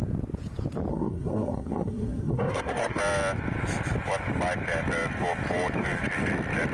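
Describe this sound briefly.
Indistinct, continuous voices over a steady outdoor rumble.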